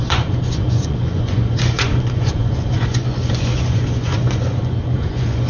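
A small product box and its insert being handled and searched through: light rustling and scraping with two sharp clicks, about one second and one and a half seconds in, over a steady low hum.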